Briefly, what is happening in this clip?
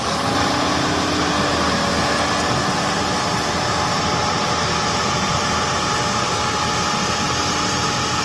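Hyundai 330LC-9S crawler excavator running close by, its diesel engine and hydraulics giving a steady, loud drone as it moves over mud.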